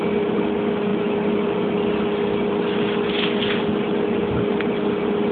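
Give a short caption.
A steady hum and hiss.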